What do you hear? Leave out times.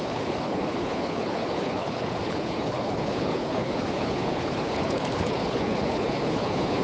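Distant ocean surf breaking over rocks below a cliff: a steady, unbroken wash of waves.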